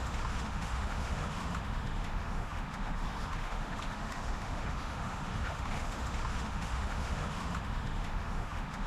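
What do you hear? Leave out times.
River flowing: a steady, even rush and trickle of running water.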